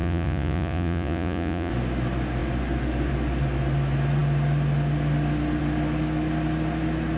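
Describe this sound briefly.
Airbus A320 flight simulator's engine sound during an engine start: a steady low hum from the engine already at idle.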